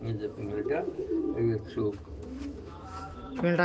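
Domestic pigeons cooing in a loft, several birds at once, a low, warbling murmur of coos. A man's voice comes in near the end.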